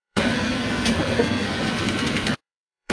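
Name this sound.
hum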